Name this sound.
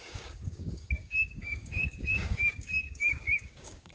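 dog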